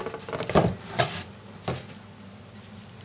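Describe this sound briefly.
Handling noise.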